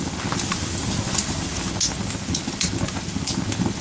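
Wood fire crackling in a wood-burning cook stove: sparse, irregular pops over a low, steady rumble.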